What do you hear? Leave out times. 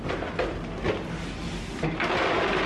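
Kitchen handling sounds: a few light knocks and clatters as cardboard cereal boxes and a milk carton are handled.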